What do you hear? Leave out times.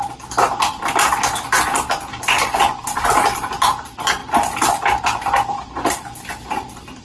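Wooden chopstick stirring glue-and-borax slime in a cut-off plastic bottle: a rapid, irregular clicking and tapping of the stick against the plastic, with a few short pauses, as the mixture thickens.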